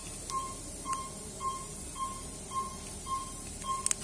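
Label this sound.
patient monitor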